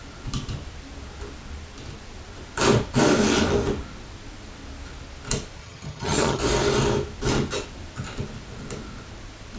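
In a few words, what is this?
chainsaw file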